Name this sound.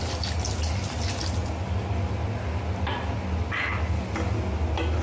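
pouring water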